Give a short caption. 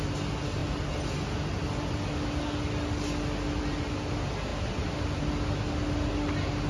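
CRRC Qingdao Sifang Q-Train metro car standing at an underground platform with its doors open: a steady hum and rumble of the train's equipment and station ventilation.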